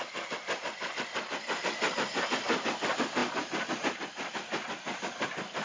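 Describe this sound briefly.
Southern Railway Q Class 0-6-0 steam locomotive working a train up a bank, its exhaust beating in a rapid, even rhythm that grows louder as it approaches and passes close by.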